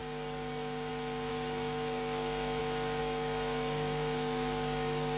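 Steady electrical hum of several steady tones with light hiss, slowly growing louder.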